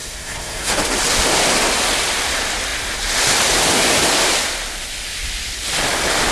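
Small sea waves washing in at the shoreline, a steady rush of surf that swells twice.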